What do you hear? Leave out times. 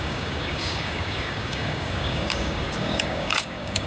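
A few sharp metallic clicks as a single-shot break-action shotgun is loaded and snapped shut.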